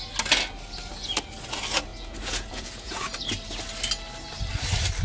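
Light clinks, scrapes and rustling as the thin steel plates of a folding Lixada V camp stove are handled and slid into a fabric pouch, with a low rumble of handling or wind near the end.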